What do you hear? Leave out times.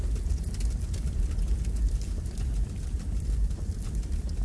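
Wood fire burning in a fireplace.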